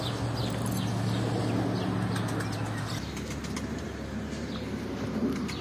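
Birds chirping in short, high, falling notes scattered through, over a steady low hum that drops in pitch about two and a half seconds in.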